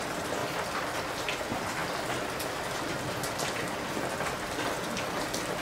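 Boric acid and denatured alcohol slurry burning with an open flame inside a small electric heat-treating oven: a steady soft hiss with scattered faint crackles.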